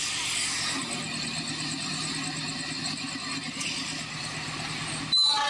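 Diesel locomotive of a loaded coal train approaching, its engine running with a loud, steady drone. About five seconds in, the locomotive's horn comes in suddenly, a loud, steady chord of several tones.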